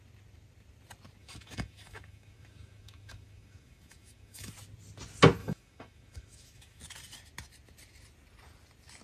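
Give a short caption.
Trading cards sliding and flicking against each other as a stack is thumbed through one card at a time. They make quiet, irregular soft clicks and rustles.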